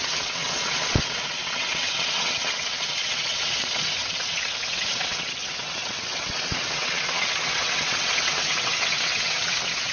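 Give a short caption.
Plaice fillets shallow-frying in hot oil in a pan: a steady sizzle.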